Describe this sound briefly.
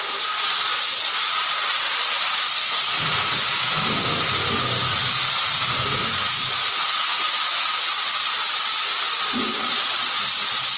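Compressed-air spray gun spraying PU wood polish: a steady, loud hiss of air and atomised finish.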